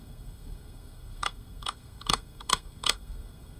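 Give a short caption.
Male Gooty sapphire ornamental tarantula (Poecilotheria metallica) drumming.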